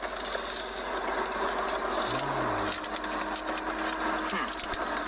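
Steady rushing noise in a car's cabin, with light rustling of a paper burger wrapper as a burger is bitten into.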